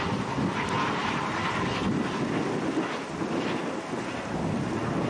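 Gusting wind buffeting the microphone: a loud, rumbling rush that rises and falls.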